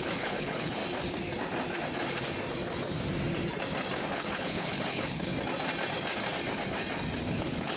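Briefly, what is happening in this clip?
Covered hopper cars of a freight train rolling past close by: a steady, loud clatter and rumble of steel wheels on the rails.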